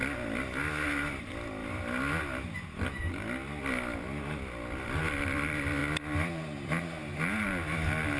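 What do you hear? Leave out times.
Motocross bike engine under hard riding, its revs repeatedly climbing and dropping as the throttle is opened and rolled off.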